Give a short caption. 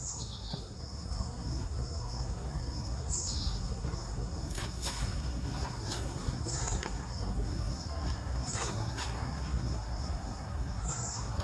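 Late-summer insect chorus: a steady high-pitched trill that never pauses.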